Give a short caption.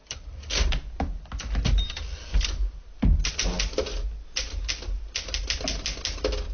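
A typewriter being typed on in fast runs of keystrokes, broken by pauses.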